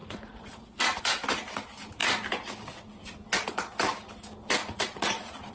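A tarot deck being shuffled by hand: a quiet, irregular run of a dozen or so soft snaps and slaps as the cards are pushed from hand to hand.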